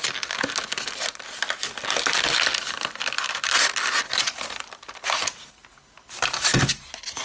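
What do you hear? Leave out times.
Cardboard and plastic packaging being handled: a paper box slid open, a clear plastic tray crinkling and a folded paper instruction sheet being opened out. Irregular bursts of rustling and crinkling with sharp clicks, broken by short pauses.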